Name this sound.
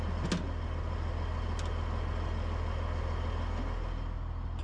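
truck engine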